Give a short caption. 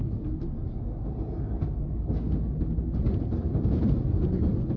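Interior of a double-decker bus on the move: a steady low rumble of engine and road noise with frequent rattles and clicks from the bodywork. The whole track is pitched down.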